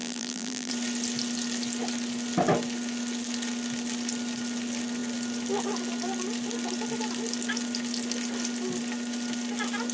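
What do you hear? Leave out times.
Skinless longganisa sausages frying in hot oil in a non-stick pan: a steady sizzling hiss with small crackles, over a steady low hum.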